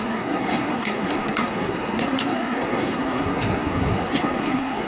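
A person eating by hand: chewing with scattered sharp, wet clicks, while fingers mix curry into rice on a steel plate.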